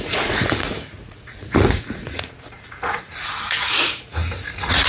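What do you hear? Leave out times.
A sheet of origami paper being folded by hand: soft rustling as it is handled, with scattered short clicks and taps as the creases are pressed flat against the tabletop.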